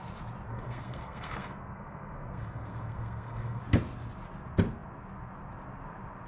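Steel rules and a steel square being handled and slid over paper plans on a workbench, with light rustling and two sharp clicks about a second apart just past the middle as the metal is set down.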